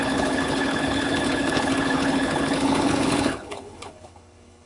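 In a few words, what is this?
sewing machine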